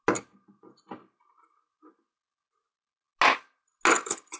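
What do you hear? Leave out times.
About a dozen sharp metal clicks and knocks from steel hand tools working a small ball bearing and the armature shaft.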